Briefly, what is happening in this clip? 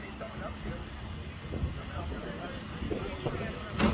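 Low, steady vehicle engine rumble under indistinct chatter from people nearby.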